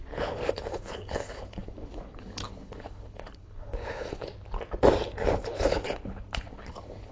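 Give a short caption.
A person biting and chewing chicken leg pieces by hand.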